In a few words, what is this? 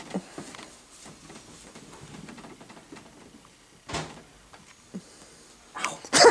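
cat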